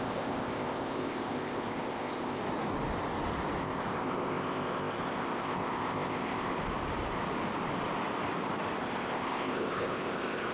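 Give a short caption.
Steady rushing of a fast, shallow mountain stream running over rocks.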